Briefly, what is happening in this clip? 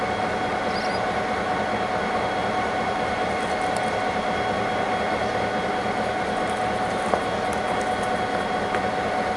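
Stationary V/Line G class and streamlined S class diesel-electric locomotives idling: a steady hum with a constant high whine that does not change in pitch. Faint bird chirps come now and then.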